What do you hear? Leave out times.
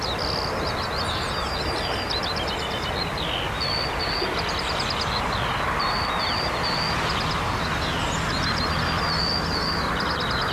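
Several birds chirping and singing continuously in short repeated calls over a steady outdoor background hiss, with a faint low hum that comes and goes.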